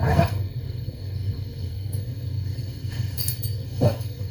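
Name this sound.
dog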